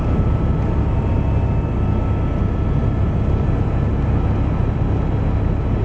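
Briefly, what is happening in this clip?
Helicopter engine and rotor noise heard from inside the cabin in flight: a steady low drone with a few thin, steady whining tones above it.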